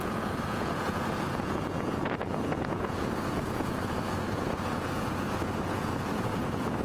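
Motorboat engine running steadily while the boat is underway, with wind buffeting the microphone.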